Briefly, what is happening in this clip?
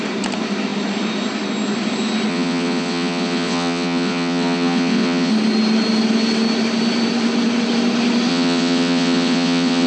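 Single-engine turbine helicopter running up for takeoff, its turbine whine and main rotor rising slowly and steadily in pitch.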